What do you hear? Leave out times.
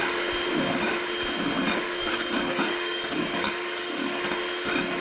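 Electric mixer running steadily, its beaters whipping dalgona coffee into a thick foam.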